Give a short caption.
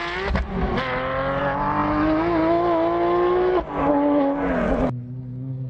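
Rally car engines at full throttle on a gravel stage.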